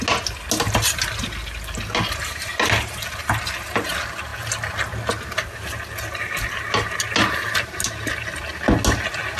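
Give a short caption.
A pot of green beans cooking in a stainless-steel pot, with a steady wet hiss from the pot and scattered knocks and scrapes as the beans and potato cubes are stirred in with a wooden spoon.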